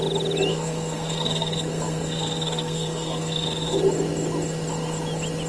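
Natural bushveld chorus: an insect's pulsed trill repeating about once a second, a faster, higher ticking from another insect, and scattered short bird chirps. Two short low calls come in, one at the start and one about three and a half seconds in, over a steady low hum.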